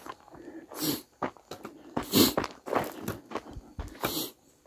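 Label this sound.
footsteps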